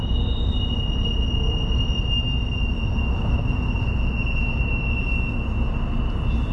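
Freight train's intermodal container cars rolling past with a steady high wheel squeal, its pitch wavering slightly, over a constant low rumble of the wheels on the rails.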